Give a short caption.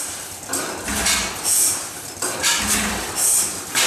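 Antique stationary gas engine with two heavy flywheels running.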